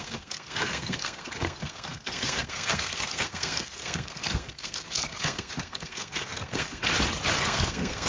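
Clear plastic wrapping crinkling and rustling as it is pulled and slid off a handheld vacuum cleaner, with many small crackles throughout.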